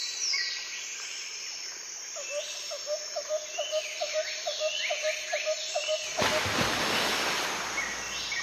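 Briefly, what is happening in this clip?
Forest birds calling.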